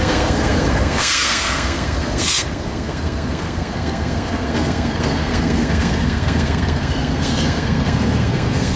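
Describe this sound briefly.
Freight train of tank cars rolling past with wheels rumbling and clicking over the rails.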